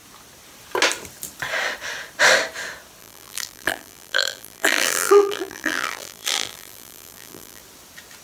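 A woman burping several times after chugging a can of carbonated Coca-Cola, a string of short belches with the loudest near the middle.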